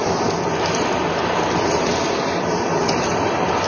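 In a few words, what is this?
vacuum cleaner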